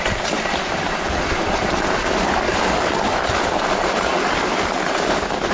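Fat-tire off-road e-bike rolling down a rough dirt trail: a steady noise of tyres and wind with frequent knocks and rattles from the bike, whose front fork the rider says clatters.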